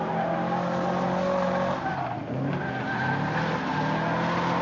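Drift car engine held at high revs while its tyres squeal and skid. The revs dip briefly about two seconds in, then pick up again.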